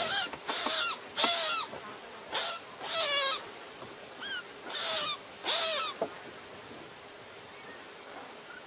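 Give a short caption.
A rabbit screaming in distress while a mongoose bites it.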